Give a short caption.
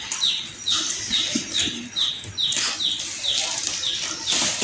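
Eating sounds: rice being mixed and squeezed by hand on china plates, and chewing.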